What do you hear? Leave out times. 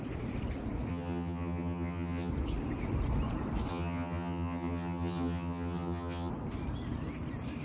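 Many small birds chirping, a continuous chatter of short, high calls overlapping one another, over a steady low background rumble.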